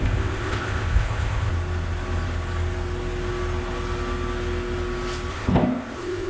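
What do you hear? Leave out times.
BMW 328i's 3.0-litre N52 inline-six idling with a steady low hum.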